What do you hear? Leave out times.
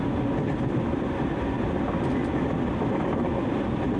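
Steady running noise of a JR East 209 series electric train heard from inside the car: the rumble of wheels on rail and the train's MT68 traction motors as it runs at speed, even throughout.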